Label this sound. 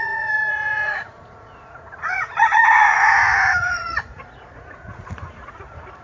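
rooster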